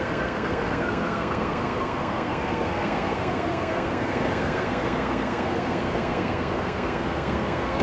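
An emergency vehicle siren sounds once, rising briefly and then winding slowly down over about four seconds, over a steady rumble of idling engines and street traffic. A short click comes near the end.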